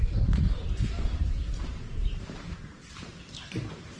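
Footsteps on a concrete floor with low thudding rumble, loudest in the first two seconds, including a sharp knock about half a second in; it dies down toward the end.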